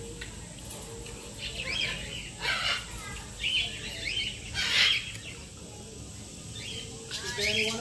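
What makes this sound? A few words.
animal calls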